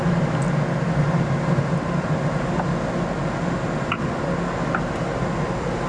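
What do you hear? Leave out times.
Steady low machine hum.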